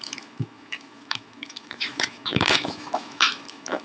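Paper pages of a picture book being turned and handled: a string of short crinkles and clicks, loudest about two and a half seconds in.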